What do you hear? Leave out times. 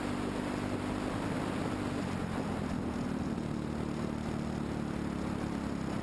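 Briggs & Stratton LO206 four-stroke single-cylinder kart engine running at race pace, its pitch rising and falling several times as the kart accelerates down straights and slows for corners.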